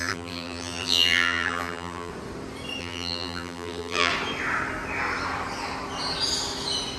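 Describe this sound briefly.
Macaws squawking and calling again and again.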